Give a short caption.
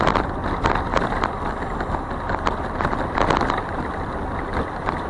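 Bicycle rattling and clicking irregularly as it rolls along a city street, over a steady rolling hiss.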